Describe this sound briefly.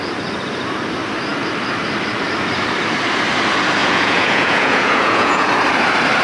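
Steady outdoor background noise with evenly repeating high chirps.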